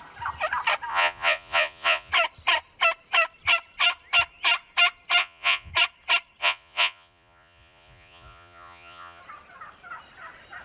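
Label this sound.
turkey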